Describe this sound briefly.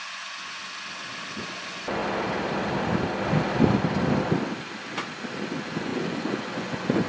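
2018 Chevrolet Colorado pickup's engine running at idle as the truck is driven slowly forward.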